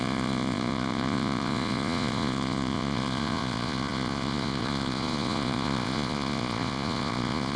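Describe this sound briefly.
GAZ-69's engine running steadily at low revs, stuck in deep swamp mud, with no strong revving.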